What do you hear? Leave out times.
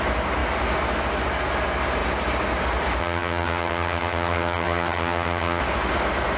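JNR Class DE10 diesel locomotive running steadily as it slowly pulls a train of 50-series passenger coaches out of the station.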